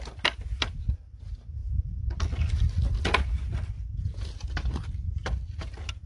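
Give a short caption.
Dry grass tinder rustling and crackling as it is handled, and dry sticks being laid over it with irregular sharp clacks and knocks of wood on wood.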